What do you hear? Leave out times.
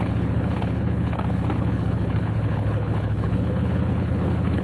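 ATV engine running as the quad rides along, a steady drone.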